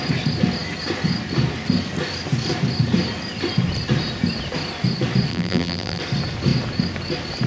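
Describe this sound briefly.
Footsteps of many runners on a paved path, a dense, uneven stream of soft thuds, with a cricket chirping steadily in a fast, regular high pulse behind them.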